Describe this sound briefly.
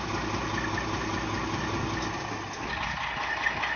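A heavy truck's engine running steadily.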